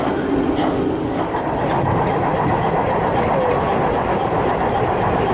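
Gauge 1 model steam locomotive running, with a regular chuff about every 0.6 s at first. About a second in it gives way to a steadier running and rail noise over the background hum of a busy exhibition hall.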